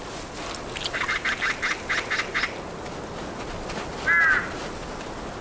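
Ravens calling: a rapid series of knocking notes, about six a second, starting about half a second in, then a single short croak near the end.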